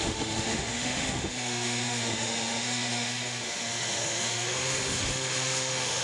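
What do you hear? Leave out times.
Chainsaw mounted in an Alaskan chainsaw mill, running at steady full throttle while ripping lengthwise through a log.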